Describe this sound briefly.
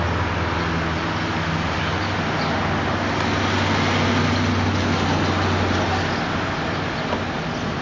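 Street traffic at a city intersection: cars passing and engines running.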